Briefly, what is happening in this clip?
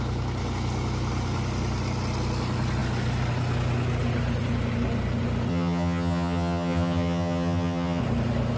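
John Deere 5055E turbo three-cylinder diesel tractor engine running steadily while powering a pipeline trench-digging machine.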